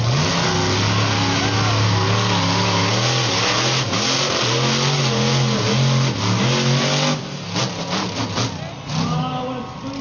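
Monster truck engine revving hard under load as the truck races. The revs drop and blip a few times past the middle, then climb back to full throttle near the end.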